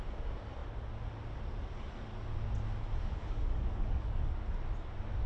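Steady low engine rumble from distant traffic, with a faint hum and a light hiss over it, swelling a little in the middle.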